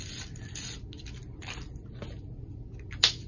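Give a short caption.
Felt-tip markers scribbling back and forth over bubble wrap in several stretches of quick, scratchy strokes. Between them the plastic bubble wrap is pressed and rubbed onto paper to print dots.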